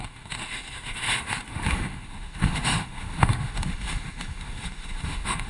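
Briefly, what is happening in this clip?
Mountain bike ridden downhill on a dirt trail: a continuous rumble of tyres and wind on the mount, with frequent sharp clicks and knocks of chain and frame over bumps.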